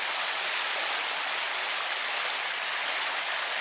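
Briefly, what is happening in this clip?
Water from a pond spilling over a concrete overflow and falling down a concrete spillway into a pool below: a steady, loud rushing splash.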